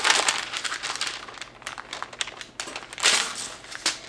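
Parchment paper crinkling and rustling under hands that press and pull apart a ball of sourdough pretzel dough, irregular, with the loudest rustle about three seconds in.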